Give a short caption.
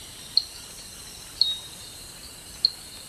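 Forest ambience.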